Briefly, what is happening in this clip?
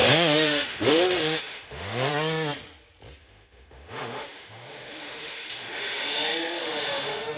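Enduro motorcycle engine revving up and down hard as it is ridden through snow, with a few abrupt breaks.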